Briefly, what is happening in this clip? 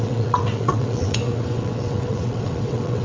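Stainless-steel turkey baster drawing grease out of browned ground beef in a wok and squirting it into a glass jar: soft squishing, liquid sounds and a few light clinks of the metal tube against the wok and jar, over a steady low hum.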